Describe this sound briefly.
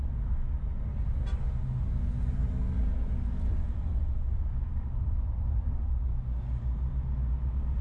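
Steady low rumble of a car driving in city traffic, engine and road noise with surrounding vehicles.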